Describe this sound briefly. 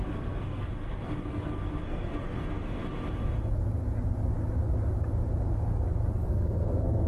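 Airbus A400M Atlas four-engine turboprop flying past.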